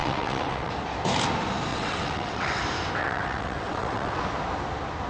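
Figure skate blades scraping on the ice three times, about a second and a half apart, over a steady background hiss.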